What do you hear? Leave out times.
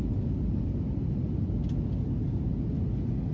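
Jet airliner cabin noise: a loud, steady low rumble of the engines and airframe with a faint thin whine above it.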